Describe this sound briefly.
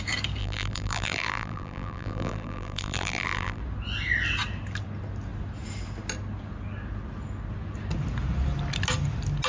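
A metal spoon scraping and clinking against a stainless steel pot as a thick paste is stirred, with knocks of a stone pestle in a granite mortar. Irregular clicks and scrapes, with a few sharper knocks.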